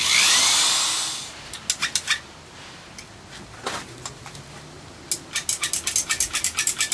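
Cordless drill driving a screw into a plywood frame, a burst of a bit over a second with the motor's pitch bending under load. Then a few sharp clicks and, near the end, a rapid even run of clicks, about nine a second, as a hand tool is worked on the frame.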